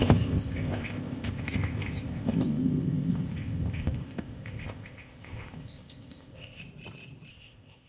Kirchstraße, Teupitz, Deutschland - Seebrücke Teupitz
Seebrücke Teupitz Zoom H4n / ProTools